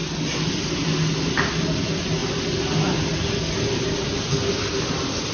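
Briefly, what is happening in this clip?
DYLECT Ultra Flow Plus 1900 W electric high-pressure washer running, a steady hiss of spray over a faint, even motor hum.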